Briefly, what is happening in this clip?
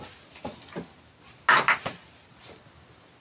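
Hammer striking a steel chisel on rock, about a dozen quick, evenly spaced metallic blows, to break up rock met in the trench.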